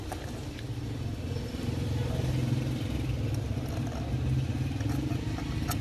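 A motor vehicle engine running steadily, a low hum that grows a little louder about a second in, with a few light clicks.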